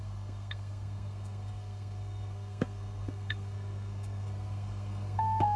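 Steady low electrical hum from an induction hob heating a steamer pan of dumplings, with scattered faint ticks and clicks. A few short clear tones sound near the end.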